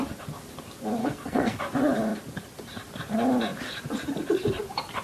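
A puppy and a larger dog playing, with several short growls and whines, and small scuffling clicks between them.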